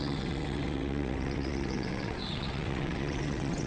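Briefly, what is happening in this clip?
Go-kart engine running under throttle, heard from on board the kart, its pitch rising and falling as it is driven through a run of corners.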